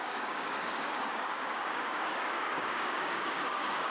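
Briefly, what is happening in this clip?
Steady street traffic noise, a continuous hiss of passing vehicles.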